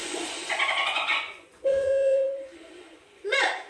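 Soundtrack of a played children's story recording: a brief voice, then one steady held tone lasting just under a second, then another short voice near the end.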